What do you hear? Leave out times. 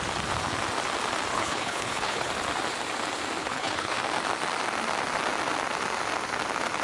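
Heavy rain falling steadily on the ground, with runoff water running through an earthen ditch and over small stone check dams.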